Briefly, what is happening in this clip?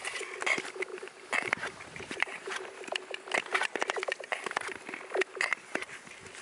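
Ice skates striking and gliding on thin clear lake ice. The ice answers with a dense, irregular run of sharp clicks and short ringing tones, the sound of thin ice "singing" under the skaters.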